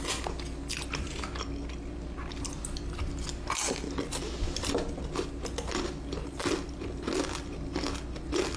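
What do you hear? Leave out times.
Close-miked chewing of food: irregular wet clicks and crunches.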